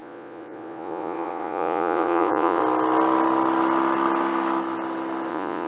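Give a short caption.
Yamaha TMAX 500 maxi-scooter's parallel-twin engine accelerating.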